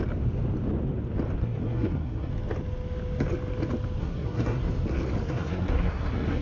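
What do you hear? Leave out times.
Wind rushing over the microphone with the steady rumble of an alpine coaster sled's wheels running along its steel rail, broken by occasional clicks and knocks.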